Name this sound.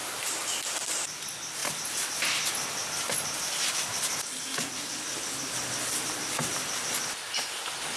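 knocking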